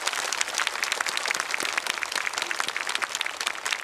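A large audience applauding: many hands clapping together in a dense, steady patter.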